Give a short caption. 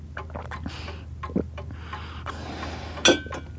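A clock ticking steadily.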